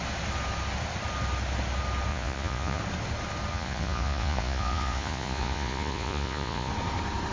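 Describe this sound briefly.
Front-discharge concrete mixer truck running with its engine rumbling steadily, and its backup alarm beeping in runs that stop and start.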